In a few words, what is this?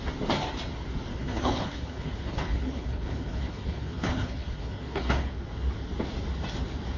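train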